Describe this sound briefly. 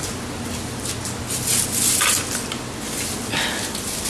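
Crinkle paper shred rustling in brief, scattered bursts as it is pulled out of a macrame hanging, over a low steady hum.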